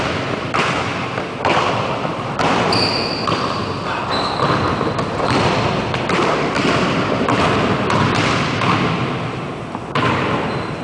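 Basketball bouncing on a hardwood gym floor, about one bounce a second at first and then sparser, each bounce echoing in the large hall, with a few short, high sneaker squeaks.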